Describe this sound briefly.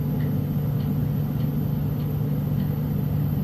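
Glass lampworking torch burning with a steady low hum and rush.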